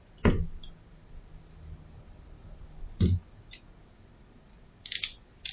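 Clicks and taps of iPhone parts being handled on a silicone repair mat. There are two firmer knocks with a dull thump, about half a second and two and a half seconds in, and a quick cluster of light clicks near the end.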